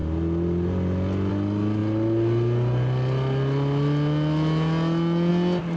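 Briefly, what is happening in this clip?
Mazda Miata MX-5 NA's four-cylinder engine heard from inside the cabin at track speed.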